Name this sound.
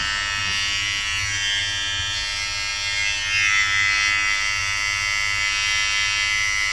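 hair trimmer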